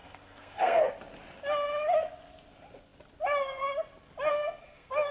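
Beagles baying, faint and at a distance: about five drawn-out bawls, each roughly half a second long, the sound of hounds giving tongue as they run a rabbit's scent trail.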